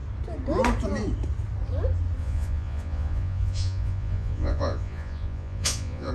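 A few short, wordless vocal calls from a man and a small child, over a steady low rumble, with one sharp snap near the end.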